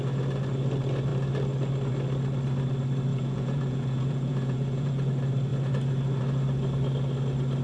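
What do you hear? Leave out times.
Benchtop drill press motor running at a steady hum while an eighth-inch bit is fed down into a paddle shaft to drill a rivet hole.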